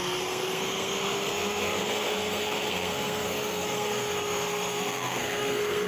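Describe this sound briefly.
Miniature Aircraft Furion 450 electric RC helicopter on a 6S battery spooling up.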